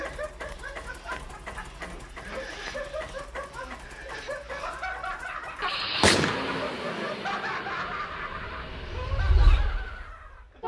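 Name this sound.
car horn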